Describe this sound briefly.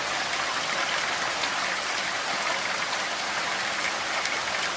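Heavy rain falling steadily, a dense even hiss of drops.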